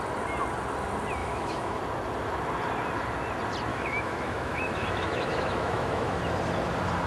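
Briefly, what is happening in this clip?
Wind buffeting the microphone in open country, with several short, scattered bird chirps.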